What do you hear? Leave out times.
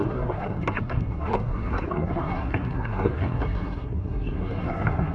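Water splashing and sloshing against a fishing kayak's hull as it moves across the swell, with wind buffeting the microphone.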